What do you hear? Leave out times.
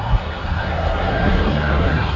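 Wind rumbling on the microphone, growing louder, with a faint thin whine slowly falling in pitch.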